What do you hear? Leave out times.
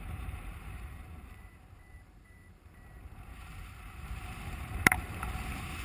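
Wind rushing over the microphone of a paraglider pilot in flight: a low buffeting rumble that swells and eases.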